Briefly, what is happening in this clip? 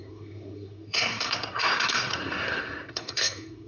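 Metal spoon clinking and scraping against a small glass bowl as melted butter is scraped out into flour.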